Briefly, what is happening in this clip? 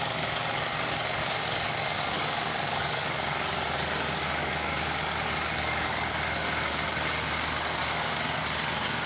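Small stationary engine on a train-washing cart running steadily to drive a pressure washer, with the steady hiss of its water jet spraying the carriage side.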